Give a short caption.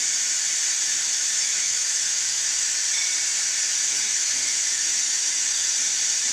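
Steady high-pitched hiss of compressed air from the machine's pneumatic system, unchanging throughout.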